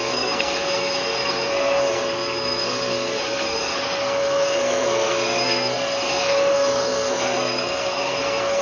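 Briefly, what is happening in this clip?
Dyson DC14 upright vacuum cleaner running with a steady high motor whine.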